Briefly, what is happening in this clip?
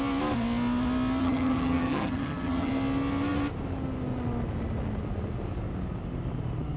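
Open-cockpit racing car's engine heard from onboard, revving hard through the gears.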